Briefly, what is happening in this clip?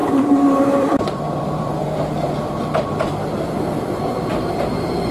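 Enoden Line electric train running close by.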